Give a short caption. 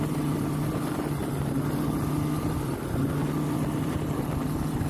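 Speedboat engine running under load while towing, its tone dropping away and climbing again several times as the throttle changes, over the steady hiss of the boat's wake.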